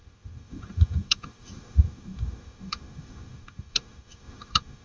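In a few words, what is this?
clicks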